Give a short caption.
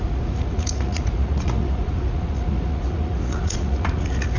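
A few light clicks and ticks from cards and packaging being handled, over a steady low electrical hum with a faint steady tone.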